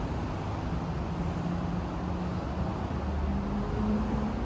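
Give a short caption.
City street traffic: cars running by in a steady low rumble.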